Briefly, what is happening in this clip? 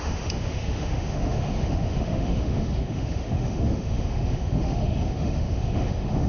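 Wind buffeting the camera microphone during a downhill ski run, over the steady hiss and scrape of skis sliding on granular snow.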